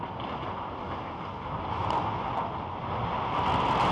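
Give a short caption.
Arecibo radio telescope's suspended instrument platform and its steel support cables collapsing into the dish.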